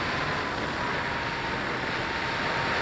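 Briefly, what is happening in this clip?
Small electric motor of an FPV model aircraft whining at a steady pitch.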